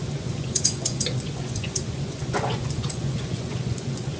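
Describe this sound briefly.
Labrador retriever mouthing and licking a mandarin orange: scattered wet clicks and smacks from its mouth.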